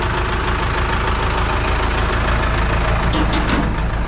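Flatbed tow truck's diesel engine idling steadily. A few short clicks come about three and a half seconds in.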